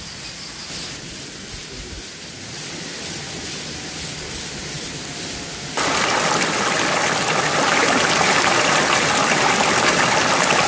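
Small valley stream running, a steady rush of water that jumps abruptly louder about five and a half seconds in.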